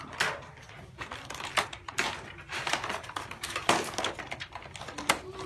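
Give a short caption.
Irregular plastic clicks and rattles as a child rummages through a plastic supply tub and crayon box to get out a crayon.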